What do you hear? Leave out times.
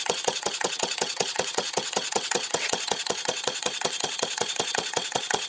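Stover/Duro AC 1/2 HP single-cylinder antique stationary engine running steadily, with an even, rapid beat of firing strokes.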